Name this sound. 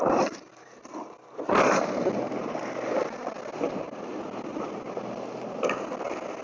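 snow blower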